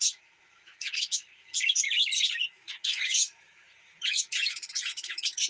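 A flock of budgerigars chirping and chattering in short bursts of quick high chirps, with brief pauses between the bursts.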